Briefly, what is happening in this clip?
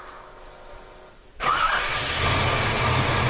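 Twin-turbocharged V8 of a 1957 Chevrolet Bel Air starting.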